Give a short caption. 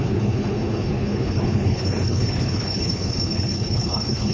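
Passenger coach of a diesel-hauled train rolling slowly into a terminus platform.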